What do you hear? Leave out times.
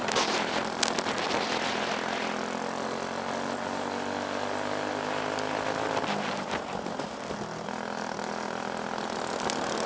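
Briggs & Stratton Animal single-cylinder four-stroke kart engine running at racing speed, its pitch rising and falling with the throttle through the corners.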